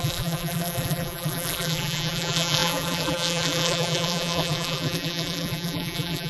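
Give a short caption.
Union Pacific diesel freight locomotives running steadily with a low engine hum, a train moving through the tunnel mouth.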